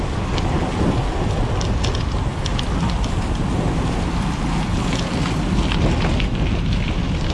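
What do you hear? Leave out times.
Wind rushing over an action camera's microphone together with the rumble of bicycle tyres rolling at speed, steady throughout, with many small ticks and crunches from the riding surface.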